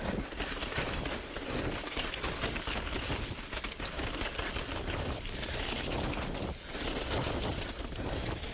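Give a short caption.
Loud wind buffeting on the microphone of a camera riding along on a mountain bike, mixed with tyre rumble and frequent knocks and rattles from the bike over rough trail.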